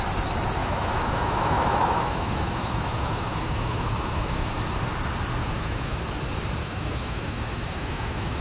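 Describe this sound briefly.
A continuous high-pitched insect chorus buzzing steadily.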